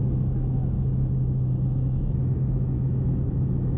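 Small high-wing jump plane's engine and propeller running steadily at climb power just after takeoff, heard from inside the cabin as a loud, even drone with one low steady hum.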